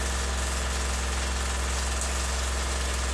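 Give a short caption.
An engine idling steadily, a constant deep hum.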